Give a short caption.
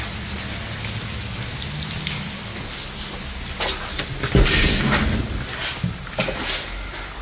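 Steady low rushing noise.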